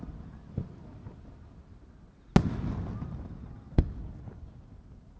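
Aerial firework shells bursting in a display: a loud bang about two seconds in and another about three and a half seconds in, each followed by a rumbling echo that dies away over a second or two. A smaller pop comes near the start, over the fading rumble of an earlier burst.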